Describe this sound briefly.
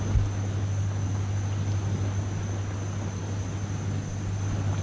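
Steady high-pitched drone of insects in the marsh.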